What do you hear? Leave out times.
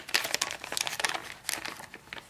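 Clear plastic bags crinkling as they are handled.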